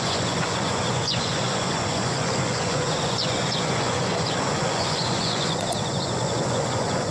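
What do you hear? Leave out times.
Steady outdoor hiss with a thin, constant high tone, over which a small bird gives short, sharp high-pitched chirps.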